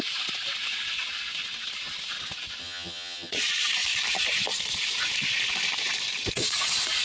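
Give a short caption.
Slab of pork belly frying in hot oil in a steel wok, sizzling steadily, with scattered light clicks of a metal spatula against the pan.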